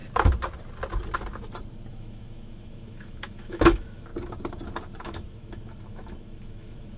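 Hard plastic and metal parts of a Henry vacuum cleaner being handled during dismantling: a run of clicks and rattles about half a second in, one loud knock about three and a half seconds in, then a few lighter clicks.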